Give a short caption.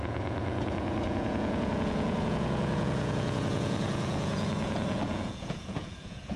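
Narrow-gauge diesel locomotive's engine revving up as it pulls away and passes close by, growing louder with a rising engine note.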